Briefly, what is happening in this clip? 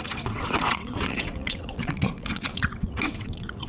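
A person eating: steady chewing with frequent crunchy bites, irregular and continuous, as black-bean noodles, fried pork and kimchi are chewed.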